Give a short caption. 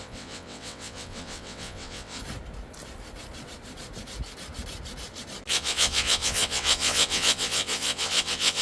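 Steady rasping strokes, like a hand saw or a blade scraping.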